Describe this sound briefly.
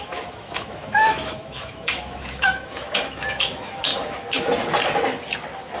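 Crisp pani puri shells being cracked open with a fingertip and crunched while eating.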